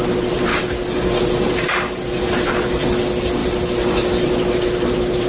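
Kitchen tap running steadily into a stainless steel sink while a head of cauliflower is unwrapped and rinsed, with a steady hum underneath. A light knock about half a second in and one sharp clatter about one and a half seconds in, from a knife and cutting board being handled at the sink.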